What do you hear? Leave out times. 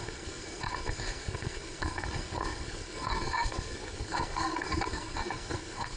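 Sniffing and breathing close to a webcam microphone, with scattered short clicks and bumps.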